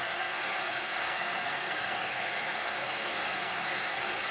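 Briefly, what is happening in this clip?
Embossing heat tool blowing steadily, a rush of hot air with a high motor whine, remelting the embossing powder.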